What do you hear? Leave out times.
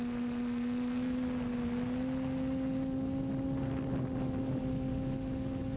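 Multirotor drone's propellers whining steadily, the pitch stepping slightly up and down as it manoeuvres.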